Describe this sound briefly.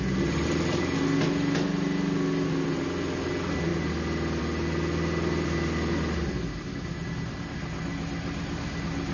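Suzuki GS1000's air-cooled inline-four engine, not yet fully warmed up, idling.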